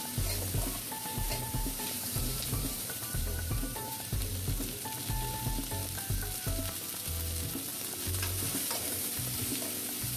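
Sliced onions sizzling in hot oil in a metal kadhai, stirred with a metal spoon that scrapes and clicks against the pan again and again.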